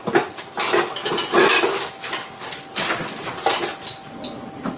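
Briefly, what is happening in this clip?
Irregular clinks, taps and rattles of hard craft items being handled and set down.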